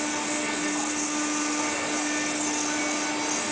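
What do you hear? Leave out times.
NICECNC marble CNC router's spindle running steadily as its engraving bit cuts a relief into a marble slab under a water-coolant jet: a steady whine over a grinding hiss.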